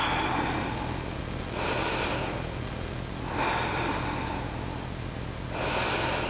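A woman breathing slowly and audibly while holding a side plank, one breath about every two seconds.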